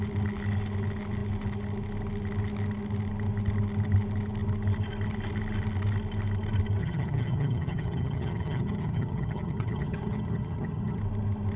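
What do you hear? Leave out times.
Bicycle tyre rolling on a wet road, heard from just above the front wheel: a steady droning hum over the hiss of road and spray noise.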